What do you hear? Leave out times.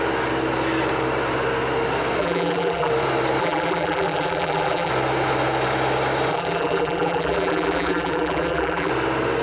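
Diesel engine of a JCB JS81 crawler excavator running steadily under digging load, a constant hum with a higher tone that fades in and out as the hydraulics work.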